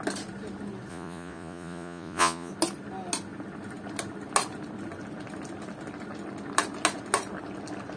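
Metal spatula stirring pork belly and greens in broth in an aluminium wok, clinking sharply against the pan about ten times at irregular intervals. A steady background hum runs underneath.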